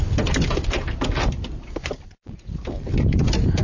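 Irregular knocks, clicks and rattles of boots, gear and a landed fish on a small boat's ribbed floor, broken by a brief dropout a little past halfway.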